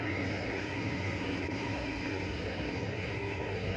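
A machine running steadily: a constant low drone with a thin steady whine and a hiss over it.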